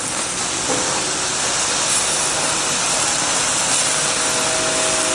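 Tofu scramble sizzling with a steady hiss in a hot stainless steel skillet while a silicone spatula stirs it, with light scrapes or taps of the spatula about a second in and again near four seconds.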